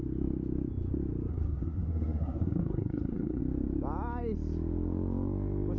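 Bajaj Pulsar RS 200's single-cylinder engine running steadily while cruising, heard from the rider's seat with wind noise over it. A short rising tone cuts in about four seconds in.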